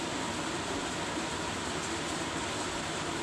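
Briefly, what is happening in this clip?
Steady mechanical hum and hiss.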